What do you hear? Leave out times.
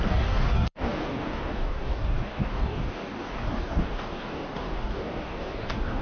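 Wind buffeting the microphone over the steady rush of a fast-flowing river.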